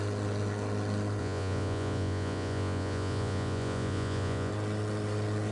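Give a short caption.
Longtail boat's engine running at a steady speed, a loud even drone with no change in pitch.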